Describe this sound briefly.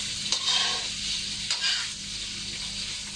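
Beef sizzling in a hot wok while a spatula scrapes and clacks against the pan as it is stir-fried.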